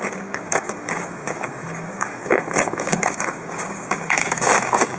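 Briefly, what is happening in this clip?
A cat biting and tearing a printed paper picture.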